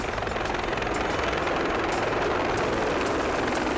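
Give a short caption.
Army helicopter coming in to land close by.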